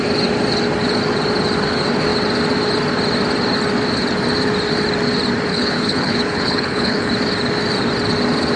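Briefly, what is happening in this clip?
Insects chirring steadily and continuously on a night, in a fast, high-pitched even pulse.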